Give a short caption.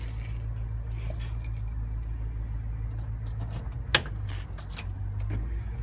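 Keys jangling at the trunk of a 1967 Ford Mustang as it is unlocked and opened.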